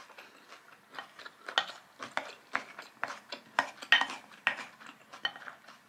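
Close-miked eating sounds: a mouthful being chewed with short wet clicks about twice a second, mixed with a wooden spoon scraping and tapping as it scoops rice in a bowl.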